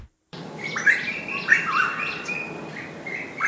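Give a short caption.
Birds chirping and calling in many short, overlapping rising and falling notes, over a steady background noise.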